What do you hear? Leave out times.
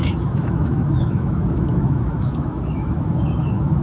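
A steady low rumble in the background, with several sharp clicks from sparrows' beaks pecking at a seed-and-nut cake in a hanging feeder, and a few faint short bird chirps.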